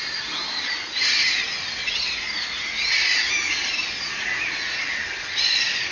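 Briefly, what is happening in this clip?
A flock of wading birds calling: a continuous chatter of many short, overlapping high calls, louder in places, over a steady faint hiss.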